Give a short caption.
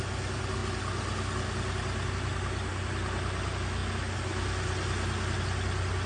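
Diesel engines of small crawler bulldozers running steadily as they push soil, a loud low hum.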